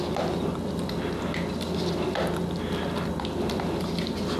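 A silicone spatula stirring a thick melted-chocolate and condensed-milk mixture in a glass bowl: faint soft squishing with a few light taps of the spatula against the glass, over a steady low hum.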